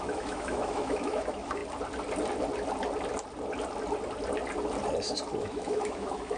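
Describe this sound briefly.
Dry ice in a utility sink full of water, bubbling and gurgling continuously as it turns to gas.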